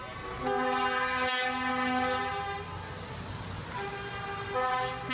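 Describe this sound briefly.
Truck horns sounding in long, steady blasts one after another, several tones at once.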